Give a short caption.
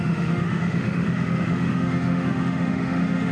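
Coach engine running steadily at highway speed, heard from inside the moving bus: a deep, even drone over tyre and road noise.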